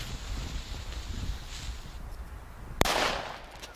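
A 6 g Funke firecracker going off with one sharp bang about two and a half seconds in, followed by a brief echo, over wind rumble on the microphone.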